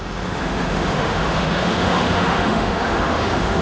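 Outdoor background noise with indistinct voices, fading up over about the first second and then steady.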